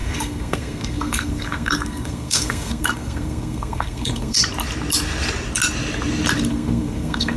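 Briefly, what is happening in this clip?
Open-mouth chewing of gummy bears: wet smacking and sharp lip and tongue clicks, scattered irregularly throughout.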